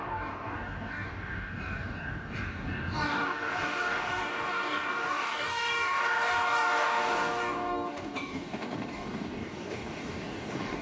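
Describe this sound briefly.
Two blasts of an EMD SD60 diesel locomotive's air horn at a grade crossing.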